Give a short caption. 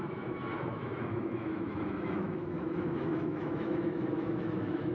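Boeing 737-800's twin CFM56-7B turbofan engines at climb power, heard from the ground as the jet climbs away after takeoff.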